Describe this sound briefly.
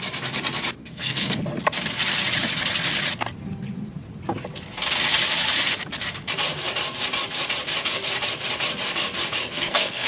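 A wooden ladle being scraped smooth by hand with fast, rhythmic back-and-forth strokes, in several runs broken by short pauses, as its back is refined.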